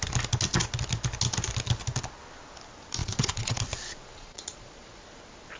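Typing on a computer keyboard: a run of quick keystrokes for about two seconds, then a shorter run about three seconds in.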